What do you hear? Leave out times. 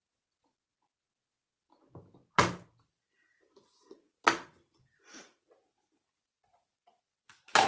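Small bar magnets clicking and knocking down onto the metal base of a stamp-positioning platform as the paper is shifted, with handling of the clear plastic plate. A series of separate sharp clicks and thunks, about seven in all.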